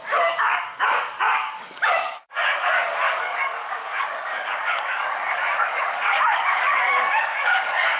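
Hunting dogs barking in quick, separate barks, then, after a sudden break about two seconds in, many dogs barking together in a dense, continuous chorus.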